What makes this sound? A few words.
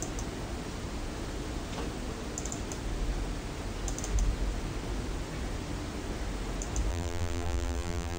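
computer mouse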